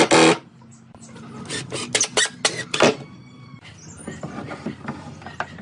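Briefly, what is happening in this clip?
Cordless impact driver driving screws into pine boards.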